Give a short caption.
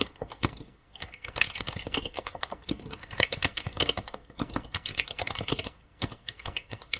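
Fast, continuous touch-typing on a Happy Hacking Keyboard (HHKB), a rapid stream of key strokes broken by a few brief pauses, picked up by a smartphone headset's microphone.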